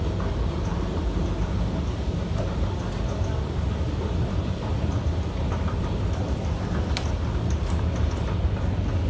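Metro-station escalator running with a steady low rumble and hiss, and a few sharp clicks near the end as the ride reaches the bottom landing.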